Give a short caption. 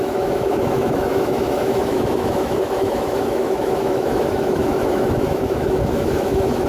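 Ship's engine and machinery hum under way, a steady low drone with a few held tones, mixed with wind rushing across the open deck.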